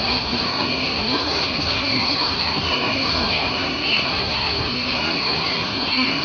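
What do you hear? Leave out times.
Night insects chirping steadily in a cricket-like chorus: a constant high trill with a busier pulsing chirp a little lower in pitch, and scattered faint ticks.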